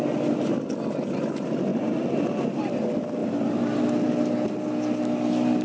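Boat engine running steadily with a droning hum over the noise of water; its pitch wavers briefly a little under halfway through, then holds steady.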